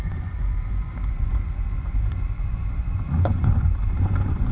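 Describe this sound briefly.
Tyre and wind rumble on a bumper-mounted action camera as a quiet vehicle drives a gravel and dirt road.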